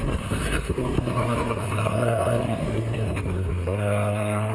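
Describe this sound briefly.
Turbocharged Honda D16 four-cylinder engine driven hard. Its pitch climbs under acceleration and drops back at each gear change or braking point, several times over, over a steady rush of wind and road noise.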